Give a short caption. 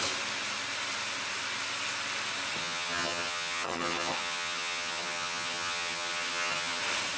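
Cauliflower rice frying in a pan with a steady sizzle, with a spoon knocking and scraping against the pan.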